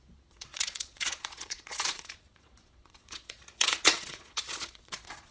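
Foil booster pack wrapper being torn open and crinkled by hand, in two spells of crackling, the louder about four seconds in.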